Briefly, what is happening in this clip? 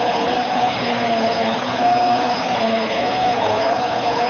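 Bissell bagless upright vacuum cleaner running while it is pushed over carpet: a steady motor whine with a rush of air, its pitch wavering slightly as the cleaner moves back and forth.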